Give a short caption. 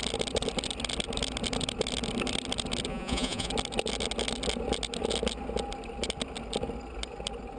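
Steady rush of wind and rattling of a mountain bike riding over a rough dirt trail, as picked up by an onboard action camera. It eases briefly late on.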